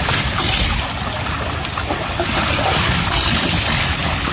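Water trickling and splashing as a mud-covered vehicle is washed down with river water, with a sharp, louder splash a little over three seconds in.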